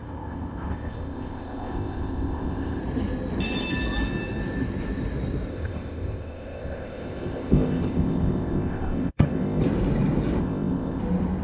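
Tram running along curved street track and passing close by, its low rumble of wheels and motors growing louder as it approaches. A brief high ringing tone sounds about three seconds in.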